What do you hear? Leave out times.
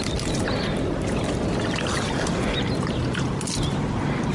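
A bare hand digging and squelching through soft, wet mangrove mud, with many scattered short clicks and pops over a steady hiss.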